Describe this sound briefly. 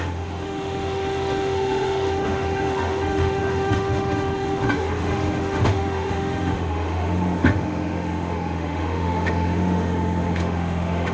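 Bobcat compact track loader's diesel engine running steadily while its hydraulic auger drills a footing hole.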